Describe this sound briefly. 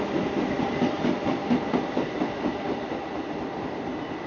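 Class 325 electric postal multiple unit running through a station.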